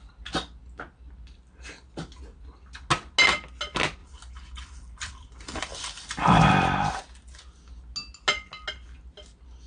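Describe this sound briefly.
Close-up eating sounds: scattered clicks and smacks of chewing and wooden chopsticks against a ceramic bowl of kimchi-stew ramen, with dry roasted seaweed sheets being handled.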